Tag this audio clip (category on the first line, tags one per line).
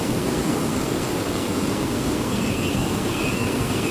Soundscapes > Nature
phenological-recording
Dendrophone
nature
modified-soundscape
soundscape
field-recording
data-to-sound
raspberry-pi
weather-data
alice-holt-forest
artistic-intervention
natural-soundscape
sound-installation